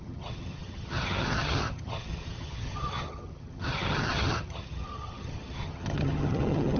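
A person breathing out hard twice, each long breathy exhale lasting about a second and a half. Near the end this gives way to a low rumble with sharp crackling clicks.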